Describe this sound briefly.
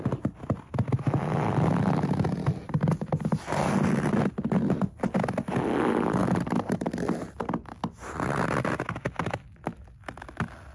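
Boots crunching on packed, crusty snow.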